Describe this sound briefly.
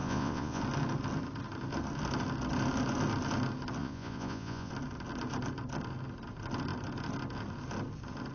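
Steady mechanical whirring hum of an open chairlift running, heard from a moving chair.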